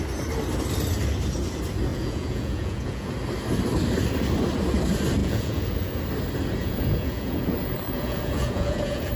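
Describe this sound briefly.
Freight train cars rolling past close by.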